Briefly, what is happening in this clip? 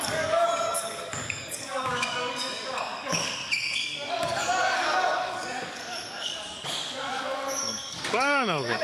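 Basketball game sounds in an echoing gym: a basketball bouncing on the hardwood floor again and again, amid players' voices calling out.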